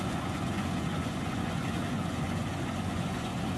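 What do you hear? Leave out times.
Kubota DC-105X combine harvester's diesel engine running steadily at a constant, unchanging pitch.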